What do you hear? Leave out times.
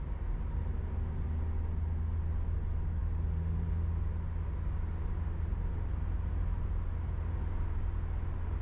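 Steady road and engine noise of a moving car heard from inside the cabin: a constant low rumble with tyre hiss, no changes.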